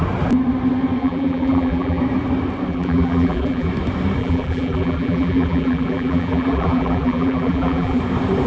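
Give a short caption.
Interior of a British Rail Class 318 electric multiple unit running at speed through a tunnel and past stations without stopping.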